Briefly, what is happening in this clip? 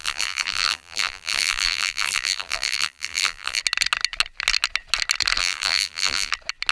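Mountain bike clattering down a rough, rutted trail: a dense, continuous rattle of small knocks and clicks as the bike jolts over the ground.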